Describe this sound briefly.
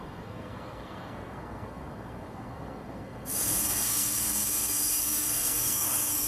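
A low, quiet background hum.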